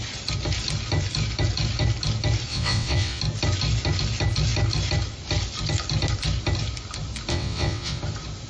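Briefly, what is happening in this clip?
A spoon stirring and scraping mustard seeds, urad dal and chana dal around a stainless steel frying pan as they roast in a little hot oil. The oil sizzles steadily, with many scattered clicks throughout.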